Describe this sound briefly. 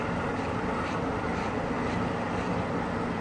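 An electric blower, such as a fan or dryer in the grooming room, running with a steady whooshing noise and a low hum. A few faint strokes of a slicker brush through wet, conditioned hair sound over it.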